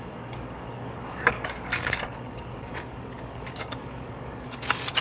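Small metal clinks and clicks of a washer and socket head cap screw being handled and started by hand into a steel mounting bracket, a few sharp ones about one and a half seconds in, around two seconds in and near the end, over a steady low hum.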